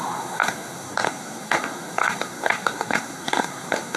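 Sharp, gritty scuffs and crunches about twice a second, coming a little faster, from a hammer thrower's shoes shifting on the concrete throwing circle as he swings the hammer in its preliminary winds.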